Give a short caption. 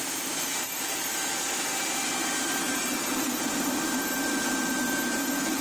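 Rover/Lucas gas turbine ground power unit running steadily at its governed speed: a constant turbine roar with high, steady whining tones over it.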